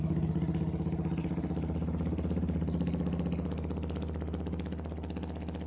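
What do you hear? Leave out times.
Yamaha Byson motorcycle's single-cylinder engine idling steadily through an aftermarket Akrapovic-style racing slip-on exhaust.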